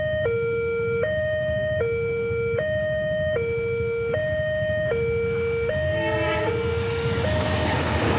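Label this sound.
crossing alarm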